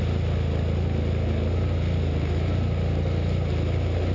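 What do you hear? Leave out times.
Can-Am Outlander 1000 ATV's V-twin engine running steadily as the quad is ridden along a rough trail.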